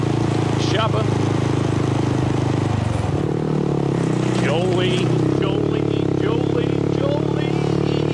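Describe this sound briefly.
Honda Monkey motorcycle's small single-cylinder engine running steadily under way, heard from the bike itself.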